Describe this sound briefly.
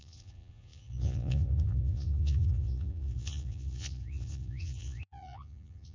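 Scattered animal calls: a few drawn-out pitched cries.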